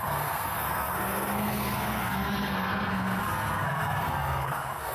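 Car engine running under load as the car pushes a pickup truck bumper to bumper. The engine note rises about a second in, holds, and eases off near the end.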